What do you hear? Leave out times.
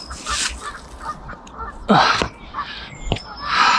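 Hands and sleeves scraping and rustling against rough stone and brick during a climb, in a run of short bursts.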